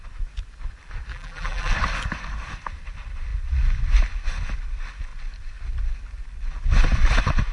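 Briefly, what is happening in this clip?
Low rumbling wind and handling noise on a camera strapped to a dog's back, buffeted as the dog moves.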